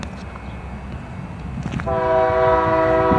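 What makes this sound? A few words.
train horn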